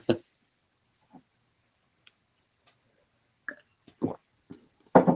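A man's short laugh, then after a pause a few brief throat sounds, swallows, as he drinks from a glass.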